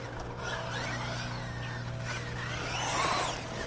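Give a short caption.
Traxxas Maxx Slash RC truck's brushless electric motor whining and changing pitch as it is throttled over dirt jumps.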